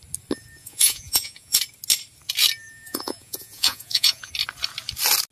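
Irregular sharp metallic clicks and clinks of a steel ring spanner knocking against the nuts and bolts of a galvanized bolted strain clamp as the nuts are worked by hand.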